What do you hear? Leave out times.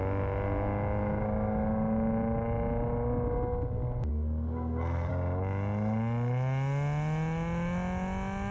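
Subaru Impreza's swapped-in JDM EJ202/203 2.0-litre flat-four running under way, its exhaust note loud and rising in pitch as the car accelerates.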